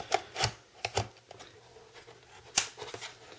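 Plastic and metal clicks and knocks of a hard drive tray being pushed into an aluminium Icy Dock enclosure and its hinged front lever pressed shut. There are several sharp clicks in the first second or so and a louder single click near three seconds in.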